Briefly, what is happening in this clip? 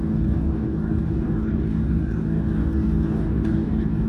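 Airliner's turbofan jet engines at takeoff thrust, heard inside the cabin over the wing: a loud, steady rumble with a steady low hum as the plane lifts off and climbs.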